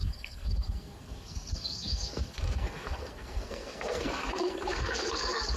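Water trickling and splashing around a canoe being paddled, with low irregular thumps. Songbirds on the banks sing in quick, high chirping runs about one and a half seconds in and again from just past the middle.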